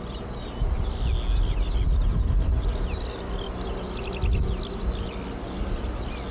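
Open-country ambience: many short high chirps, trills and buzzing from birds and insects, over a low steady rumble.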